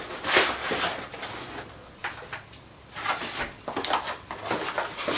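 Rustling and crinkling of a plastic-wrapped padded parcel being handled and opened by hand, in a string of short rustles.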